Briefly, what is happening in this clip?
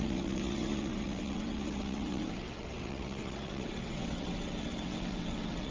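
Engine-driven hydraulic power of a drilling rig running steadily while the hydraulic magnetic rod-carrier arm moves drill rods, a constant engine hum.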